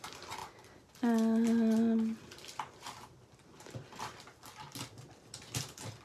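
A woman's voice humming a steady, level 'mmm' for about a second, with light clicks and rattles of clear plastic storage cases being handled before and after it.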